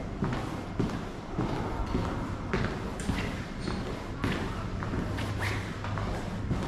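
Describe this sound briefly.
Footsteps walking over stone and tiled paving through an arched passageway, short steps repeating throughout, over a low steady hum.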